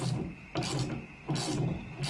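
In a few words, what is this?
ratchet wrench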